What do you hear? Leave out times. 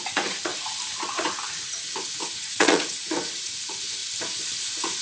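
Star fruit pieces frying in oil in a nonstick pan, sizzling, while a spatula stirs and scrapes them in short repeated strokes.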